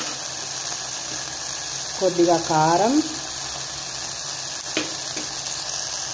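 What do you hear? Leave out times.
Tomato mixture sizzling steadily in an aluminium pot on a gas stove, with a few light clicks of a spoon.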